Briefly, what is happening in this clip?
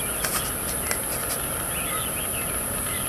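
Open-air ambience with a steady high-pitched insect drone, scattered short bird chirps and a few faint clicks.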